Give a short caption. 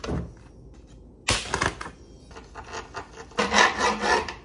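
A large kitchen knife cutting raw chicken breast on a glass chopping board.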